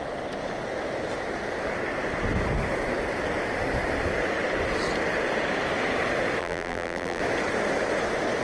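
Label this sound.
creek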